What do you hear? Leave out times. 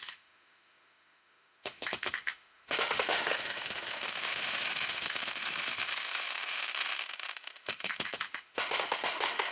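Winda 'USA Conqueror' 192-shot consumer fireworks cake firing in several volleys. Each volley is a fast string of launch pops and bangs over a hissing crackle, with short pauses between them. The last volley swells into a long crackling hiss.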